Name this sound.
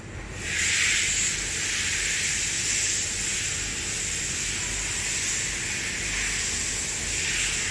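hiss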